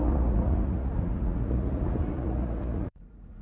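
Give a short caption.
Outdoor street background noise.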